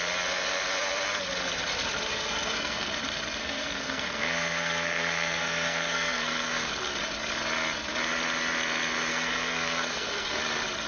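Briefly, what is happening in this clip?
Quad bike engine running as it is ridden, its pitch rising and falling with the throttle between stretches of steady held revs.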